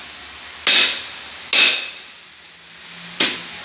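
A heavy cleaver chopping goat meat on a wooden chopping block: a series of sharp chops, the two loudest about a second in, then two more near the end.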